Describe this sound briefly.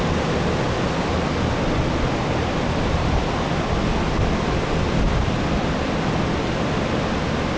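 Steady rushing noise of commercial air movers (floor drying fans) running to dry out water damage.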